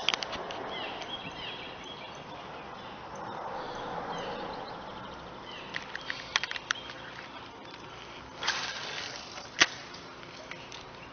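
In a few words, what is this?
birds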